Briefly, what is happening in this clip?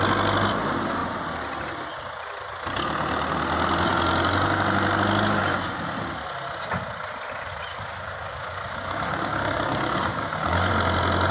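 Tractor diesel engine working hard while pulling a loaded trolley through deep sand.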